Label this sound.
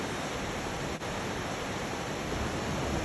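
ocean surf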